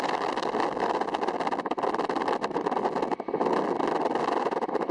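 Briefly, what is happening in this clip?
Airbus A300-600ST Beluga's twin General Electric CF6-80C2 turbofans running at takeoff thrust during the takeoff roll, a loud steady jet noise with a ragged crackle through it.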